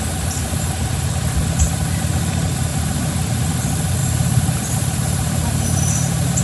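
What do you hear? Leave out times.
Boat motor running steadily.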